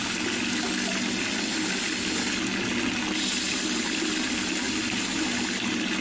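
Steady, unbroken rush of flowing water at a dam.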